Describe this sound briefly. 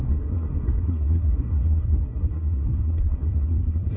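Steady low rumble of a car driving, heard from inside the cabin.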